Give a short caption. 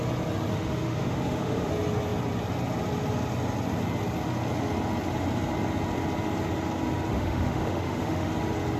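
Diesel engine of a self-propelled vertical feed mixer wagon running steadily under load while it cuts silage from the clamp.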